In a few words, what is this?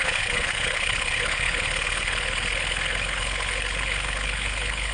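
wind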